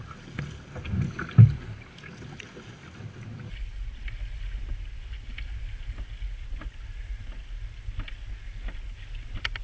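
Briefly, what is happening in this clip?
Plastic sit-on-top kayak launching through light surf: irregular sloshes, splashes and knocks of water and paddle against the hull.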